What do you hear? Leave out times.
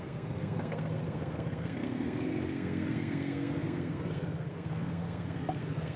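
Street traffic on a town road: a steady low engine drone from cars and motorcycles.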